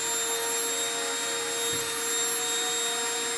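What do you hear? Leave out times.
Small handheld rotary tool running steadily at one pitch as its diamond bit drills into sea glass, a constant motor whine with a grinding hiss over it.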